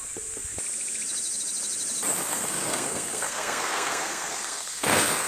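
Insects buzzing in a steady high-pitched drone, with a loud rustle about five seconds in as a plastic groundsheet is spread out on gravel.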